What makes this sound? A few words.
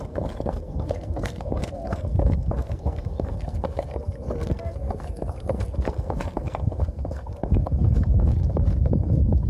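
footsteps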